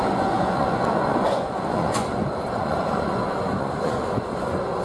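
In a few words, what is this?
freight train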